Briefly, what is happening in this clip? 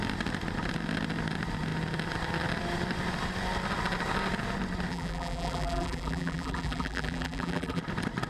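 Front-wheel-drive street stock race car's engine heard from inside the cockpit, running hard under racing load, its pitch climbing on the straights and dropping back for the corners, lap after lap, over a steady rattling of the car.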